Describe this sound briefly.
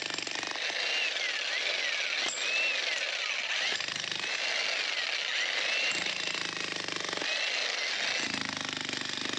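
110-volt electric demolition jack hammer hammering continuously into hard rock.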